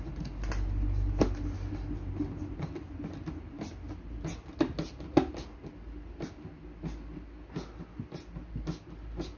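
Hand screwdriver turning a small screw into a Series Land Rover door-top frame, making irregular sharp clicks about one or two a second, the loudest about one and five seconds in, over a low steady rumble.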